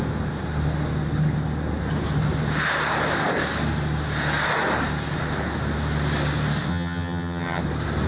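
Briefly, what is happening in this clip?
Sailboat pounding into steep waves under power: a steady low engine hum under wind and water noise.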